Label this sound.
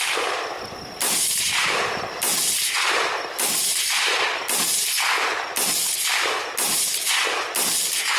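rifle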